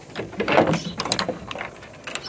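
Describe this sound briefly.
A metal chain and iron ring latch on a wooden stall door clinking and rattling as they are fastened by hand, in a string of separate knocks and clinks.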